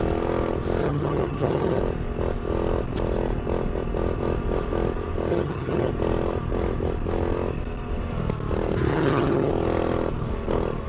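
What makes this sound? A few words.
motorcycle engine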